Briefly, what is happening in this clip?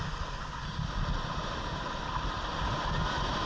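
Wind buffeting the microphone over the wash of surf on a sandy beach, with a faint steady hum throughout.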